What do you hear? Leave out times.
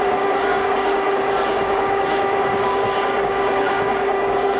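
Kasto twin A4 double-column automatic bandsaw running through a cut in metal bar, a loud steady machine hum with a constant tone.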